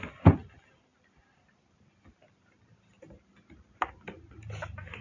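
A sharp, loud knock about half a second in, then a few faint clicks and taps, with a sharper tick about four seconds in.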